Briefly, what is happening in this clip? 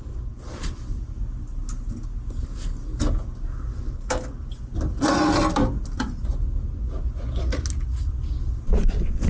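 Cordless drill spinning in four short runs, backing screws out of the sheet-metal cover of a PTAC air conditioner, with small clicks and handling noises between.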